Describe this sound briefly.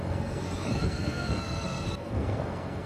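A fishing boat's engine running steadily, with wind and water noise.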